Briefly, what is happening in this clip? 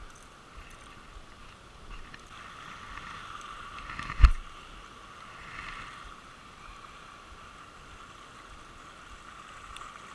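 Small waves lapping against a rocky lakeshore.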